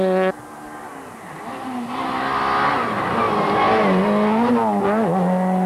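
A rally car's engine holds high revs and cuts off sharply about half a second in. Then a Ford Puma rally car's engine rises as it slides through a gravel corner, with gravel spray and tyre noise, loudest about four seconds in as it passes. Its pitch dips briefly at a gear change near the end.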